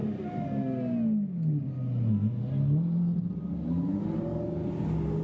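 Lamborghini Murciélago V12 revving and pulling away. The engine pitch falls off, climbs again as it accelerates, then settles into a steady drone.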